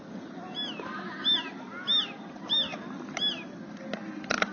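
Five loud, high chirps, each rising then falling in pitch, repeated about two-thirds of a second apart: the call of a small bird or animal. Near the end come a few sharp clicks and cracks from a pit bull chewing meat and bones out of its bowl.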